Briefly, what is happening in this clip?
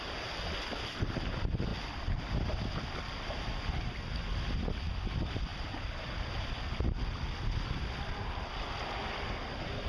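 Water rushing down a water slide under a rider, with heavy wind buffeting on the microphone of the rider-held camera.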